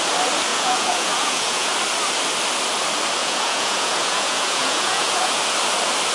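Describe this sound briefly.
Waterfall pouring into a rock pool: a steady, loud rush of falling water that holds the same level throughout.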